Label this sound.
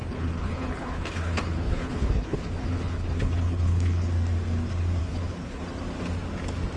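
boat engine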